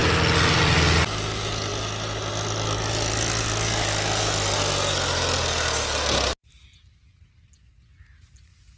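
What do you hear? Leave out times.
Diesel farm tractor engines running loud and close under load, hauling a trolley.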